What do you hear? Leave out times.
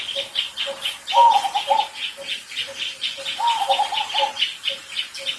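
Outdoor chorus of birds and insects.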